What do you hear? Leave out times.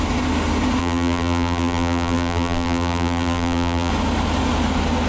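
Diesel engine of an Escorts F17 pick-and-carry crane running as the crane moves closer.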